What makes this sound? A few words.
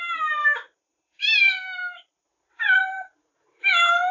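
cat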